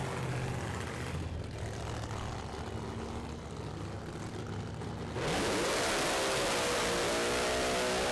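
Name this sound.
drag car engine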